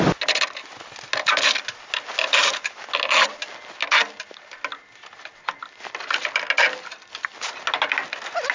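Hands working on plastic hoses and fittings inside a gas furnace cabinet: faint, irregular scratchy rustles and clicks, a dozen or so short bursts.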